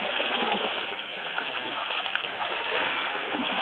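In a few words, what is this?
water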